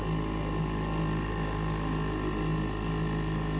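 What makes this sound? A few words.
outboard motor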